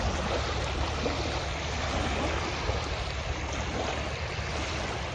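Small waves lapping onto a pebble shore of a large reservoir, a steady wash of water.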